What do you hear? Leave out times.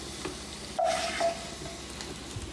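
Wooden spatula scraping and pushing fried salami slices across a frying pan, over a faint sizzle of hot oil.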